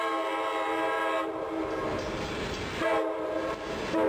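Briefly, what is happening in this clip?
Passenger train horn sounding a series of blasts over the rumble and clickety-clack of a train running past on street track.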